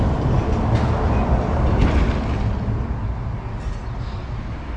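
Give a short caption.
A self-serve car-wash pressure wand sprays water in several stretches.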